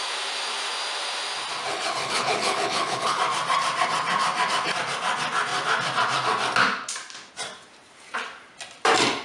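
Steady motor noise at first, then a Japanese dozuki pull saw cutting a thin wood strip with quick, even rasping strokes that stop about six and a half seconds in. A few clicks and knocks follow as one-hand trigger clamps are worked, the loudest two near the end.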